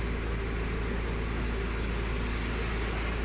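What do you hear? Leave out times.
Heavy truck's diesel engine running steadily at cruising speed, heard inside the cab, under a continuous hiss of tyres on a rain-soaked highway.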